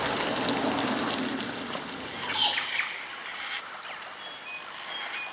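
Water and wing noise as a flock of shags lifts off over the bay. About two and a half seconds in comes a single harsh, falling bird squawk, then a few faint short chirps.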